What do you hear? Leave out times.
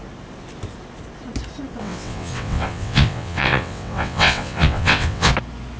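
Irregular sharp clinks and knocks of kitchen utensils and pans, some coming in quick runs of several.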